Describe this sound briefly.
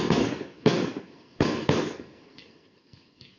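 Fireworks display.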